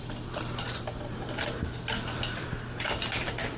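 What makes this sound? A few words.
metal hardware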